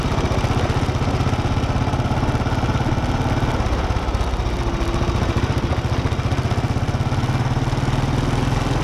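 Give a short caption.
A few light clicks and knocks.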